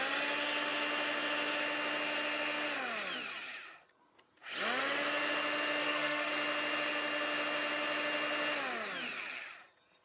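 Popoman 18V cordless planer's motor and twin-blade cutter drum running free with no load, twice. Each time it spins up to full speed within about half a second, holds a steady high whine for about three seconds, then winds down with falling pitch. A third run starts abruptly just before the end.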